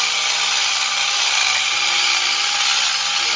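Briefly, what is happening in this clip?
A power tool running steadily while cutting into wood, its pitch wavering slightly as the load changes.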